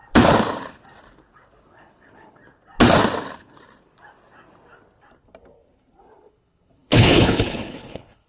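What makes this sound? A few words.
shotgun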